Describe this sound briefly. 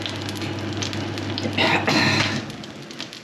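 Fat and juices sizzling and spitting on a hot metal roasting tray holding a spatchcocked tandoori chicken fresh from under the grill, a dense crackle throughout.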